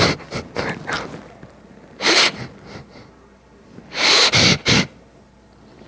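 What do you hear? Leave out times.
A man sobbing: sharp sniffs and gasping breaths in separate bursts.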